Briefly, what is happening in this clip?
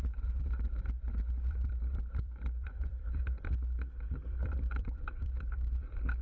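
Mountain bike riding over dirt and rocky singletrack, heard through a GoPro's microphone: a heavy steady rumble of wind on the microphone, with frequent clicks and clatter as the bike rattles over stones and bumps.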